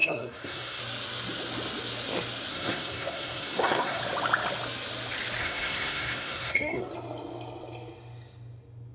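A kitchen tap turned on with a short squeak, water running into a steel sink for about six seconds while hands wash under it, splashing louder about three and a half seconds in, then the tap squeaks off.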